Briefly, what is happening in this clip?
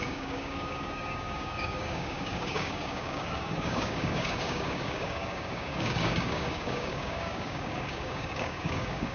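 Ginove Rotopac side-loader garbage truck approaching and pulling up.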